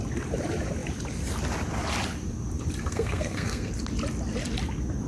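A kayak being backed up on still river water: a steady low wind rumble on the microphone, with a few faint paddle splashes and knocks. A thin steady high tone sits in the background.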